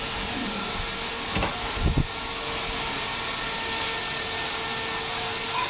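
Steady machine-like hum and hiss, like a fan or air conditioner running, with two soft low knocks about one and a half and two seconds in.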